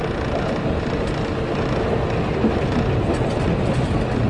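Cabin noise of a JR 113 series electric train's motor car running along the line: a loud, steady rumble of wheels and traction motors, with a faint steady hum. The camera rests against the window, so the car's vibration comes through the microphone.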